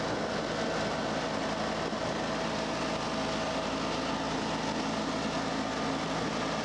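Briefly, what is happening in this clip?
John Deere X585 garden tractor's engine running steadily while the tractor is driven along the road.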